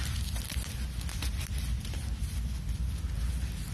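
Handling noise as small firecrackers are pressed into a plush toy: soft rustling of fur and fabric under the fingers, with a few sharp clicks just under a second in and again at about a second and a half. A steady low rumble runs underneath.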